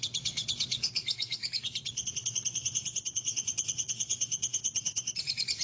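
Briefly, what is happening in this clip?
Lovebird 'ngekek'.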